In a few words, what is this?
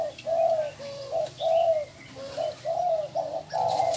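dove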